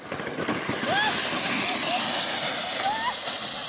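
A plastic steering sled pushing off and sliding over snow: a steady scraping hiss that slowly fades as it moves away. Short voice sounds break in over it a few times.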